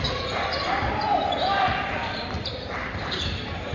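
Basketball being dribbled on a hardwood gym floor, with several sneaker squeaks in the first two seconds and voices from players and spectators echoing in the gym.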